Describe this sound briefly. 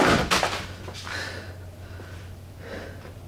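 A man breathing hard and unevenly after shouting.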